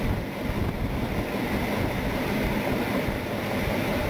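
Heritage steam train running along the track, heard through an open window: a steady, loud rumble and rush of the moving train.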